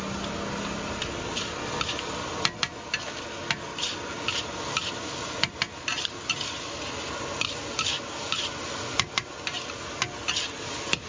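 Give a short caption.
A metal spatula scraping and knocking against a large wok as fried rice is stir-fried, with a steady sizzle underneath.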